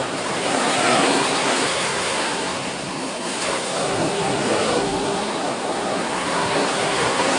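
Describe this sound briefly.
Small ocean waves breaking and washing up a sandy beach.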